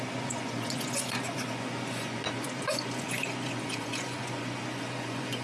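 Egg-and-milk custard mixture poured from a bowl into glass containers, with three or four sharp clicks about one to three seconds in, over a steady low hum.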